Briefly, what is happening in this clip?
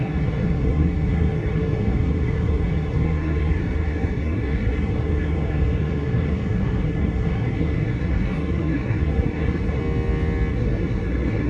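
Jet airliner cabin noise during the climb after take-off.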